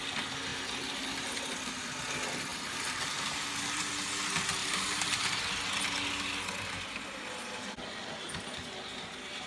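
Märklin model train running on the layout's metal track: a steady clatter of wheels with a low motor hum. It starts abruptly just after the start and is loudest about halfway through as the train passes close by.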